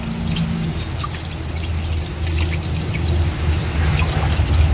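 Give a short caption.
Small water fountain trickling and dripping, over a steady low rumble.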